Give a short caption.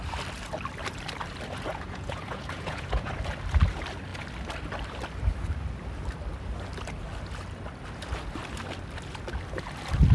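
A dog wading and splashing through shallow salt water, with quick small splashes and sloshing throughout and a couple of low thumps.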